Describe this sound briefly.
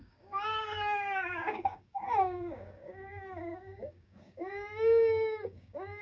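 A young child crying in a series of drawn-out, high-pitched wails with short gaps between them.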